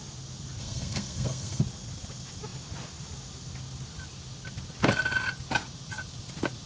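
Light knocks and a short clatter of junk being handled, the clatter with a brief squeak a little past the middle, over a steady low hum.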